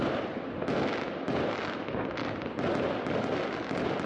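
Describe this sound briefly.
New Year fireworks and firecrackers going off from many places across a city at once: a dense, unbroken run of overlapping bangs and crackles.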